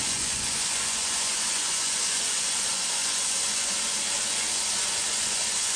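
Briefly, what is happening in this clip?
LMS Fowler 4F 0-6-0 steam locomotive No.44422 hissing steadily with escaping steam.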